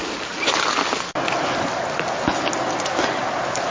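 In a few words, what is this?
footsteps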